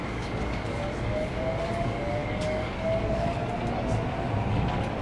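Keikyu New 1000 series (1890 subseries) electric train running, heard from inside the car. The Toyo hybrid SiC VVVF inverter and traction motors give a whine that climbs steadily in pitch as the train accelerates, over the rumble of the wheels on the rails. A steady high tone fades out about three seconds in.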